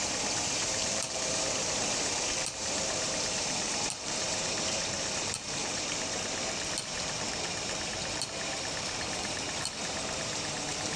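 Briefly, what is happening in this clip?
The mechanism of a moving nativity scene running.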